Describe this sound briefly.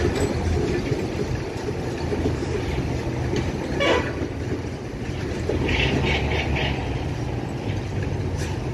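Low, steady rumble of a heavy vehicle's engine while driving, heard from on board.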